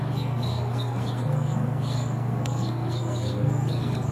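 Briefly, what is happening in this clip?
Wild birds chirping and trilling in many short, high notes, over a steady low hum.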